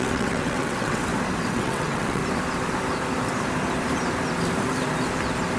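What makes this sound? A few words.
ambient noise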